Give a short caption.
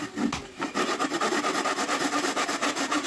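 A blade cutting into a wooden board.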